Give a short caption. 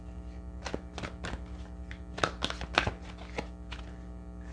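Oracle cards being shuffled in the hands and laid down on the table: scattered light clicks and flicks of card stock.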